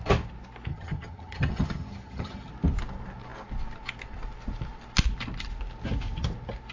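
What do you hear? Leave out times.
Plastic alarm clock casing and its circuit board being handled and pried apart by hand: irregular clicks, rattles and small plastic knocks, with a few sharper knocks as parts hit the workbench.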